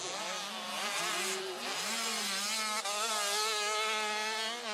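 Motocross bike engines revving hard and easing off, their pitch climbing and dropping again and again, with two engines overlapping in the first couple of seconds.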